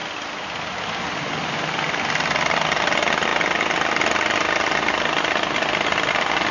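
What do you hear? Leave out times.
Fishing boat engines running, with the wash of waves around the boats.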